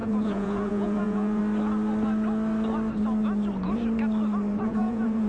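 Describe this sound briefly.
Renault Clio RS rally car's four-cylinder engine at high revs, heard from inside the cabin.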